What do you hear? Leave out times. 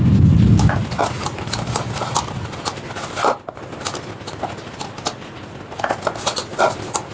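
Hands kneading a stiff dough of wheat flour and semolina in a plastic bowl.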